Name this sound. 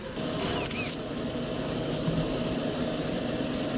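recovery machine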